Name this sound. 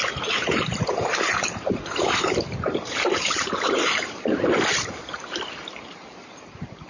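water splashing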